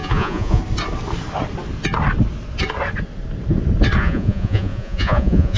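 Metal spoon scraping and clanking against a large aluminium pot as chunks of curried pork are stirred, with the meat sizzling in hot oil over a wood fire. The spoon strikes come irregularly, several times, some with a short metallic ring.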